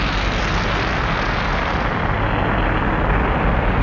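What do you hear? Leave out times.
A low, steady rumble that builds in loudness, a dramatised volcanic eruption rumble.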